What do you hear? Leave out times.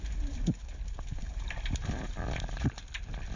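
Underwater sound picked up through a camera housing: a steady rush of water with a low rumble and frequent short clicks and crackles.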